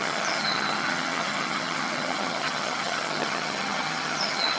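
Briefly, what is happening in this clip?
Steady background noise of distant traffic or machinery.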